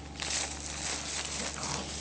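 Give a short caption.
Plastic shopping bag crinkling and rustling in irregular bursts as it is handled and cut open with scissors.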